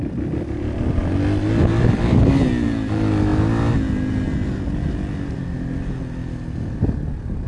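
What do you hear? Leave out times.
Yamaha XT225's single-cylinder four-stroke engine running as the motorcycle is ridden along a rough dirt trail, heard through wind buffeting and knocks on the microphone.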